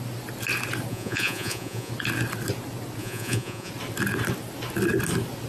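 Silicone spatula spreading sticky peanut butter into the grooves of a silicone lick mat: faint wet smacks and scrapes, a handful spread over several seconds.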